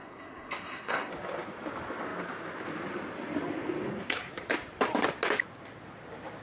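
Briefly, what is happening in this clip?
Skateboard wheels rolling, with a few faint clicks.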